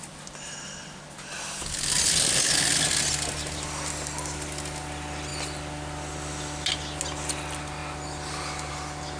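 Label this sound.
sliding door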